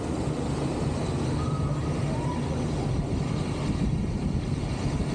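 Steady rushing rumble of water and wind around a rapid-river raft boat as it floats along, with a couple of faint short squeaks about one and a half and two and a half seconds in.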